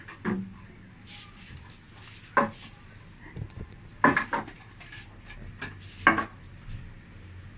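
Light clicks and knocks from fittings being handled on the rim of a glass aquarium: about eight short, sharp contacts at uneven intervals, the loudest about halfway through and again later on.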